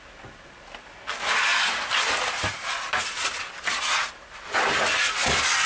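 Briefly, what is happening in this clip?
Styrofoam packing blocks being pulled off a plastic-wrapped electric skillet, with the plastic bag rustling and a few knocks from the handling. The rustling comes in spells with short pauses between them.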